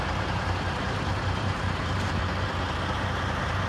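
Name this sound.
truck engine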